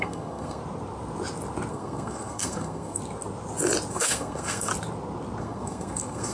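A person biting into and chewing a fresh lemon wedge: small wet mouth clicks, with a louder bite about four seconds in.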